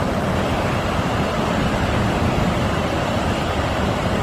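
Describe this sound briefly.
Steady outdoor rushing noise: a constant even rush with no distinct events, with no clear single source.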